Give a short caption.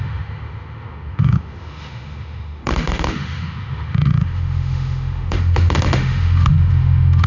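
Fireworks display: shells bursting in a long run of sharp bangs, some single and some in fast crackling clusters, with a deep rumble underneath.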